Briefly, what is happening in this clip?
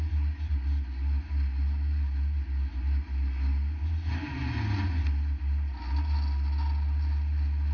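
A junior 1-litre stock car's engine running hard under racing load, heard from inside its stripped cabin, its pitch dipping and climbing again several times.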